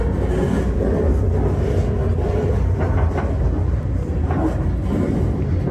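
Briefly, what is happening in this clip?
Freight car rolling along the track, heard from aboard it: a steady low rumble of steel wheels on rail with a few light clicks and clanks. The car's wheels are round, with no flat-spot pounding.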